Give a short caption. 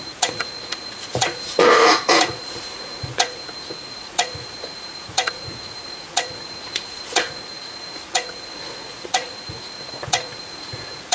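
Simplex 4904-9301 30 candela sync strobe flashing on interrupted power from a sync module.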